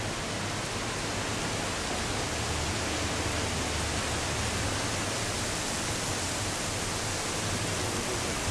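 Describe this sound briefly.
Heavy rain falling.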